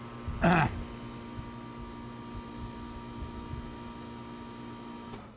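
Central air conditioner's outdoor condenser unit running with a steady hum and several steady tones, then shutting down about five seconds in. A short loud sound falling in pitch about half a second in.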